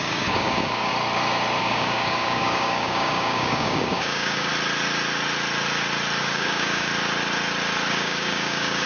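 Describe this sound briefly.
Small gasoline engine of a portable pressure washer running steadily, its tone shifting abruptly a few times.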